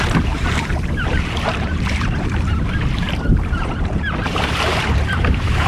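Wind buffeting the microphone over water splashing and sloshing against the hull of a pedal kayak moving through light chop.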